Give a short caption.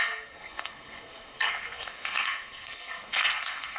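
Hard plastic toy car clacking and knocking as a baby handles it: about six sharp, light clicks, unevenly spaced.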